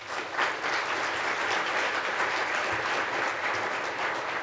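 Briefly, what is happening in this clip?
Audience applauding.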